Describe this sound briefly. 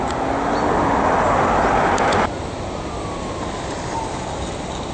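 Road traffic noise.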